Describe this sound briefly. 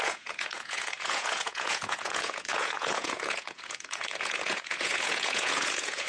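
Plastic bags crinkling and rustling in irregular bursts as a strip of small zip-lock bags of rhinestones is handled and spread out.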